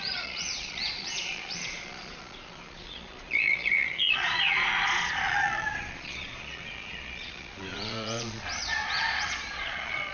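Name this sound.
rooster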